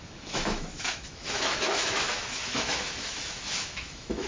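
Cardboard box and paper packaging being handled and opened: irregular rustling with a few knocks and scrapes.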